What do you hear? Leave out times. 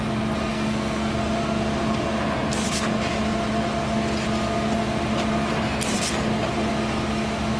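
Fundex F3500 piling rig's engine and hydraulics running steadily under load while it drills a large-diameter continuous-flight-auger pile.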